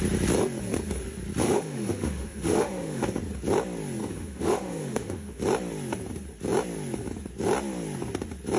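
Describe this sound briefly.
2021 Yamaha YZF-R1's crossplane inline-four through a Two Brothers exhaust.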